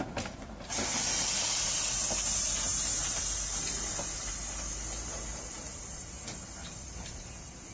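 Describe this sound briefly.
Kerr Stuart 'Stanhope', a 1917 narrow-gauge saddle-tank steam locomotive, chuffing away under steam, its exhaust beats getting quicker and louder as it picks up speed and draws near.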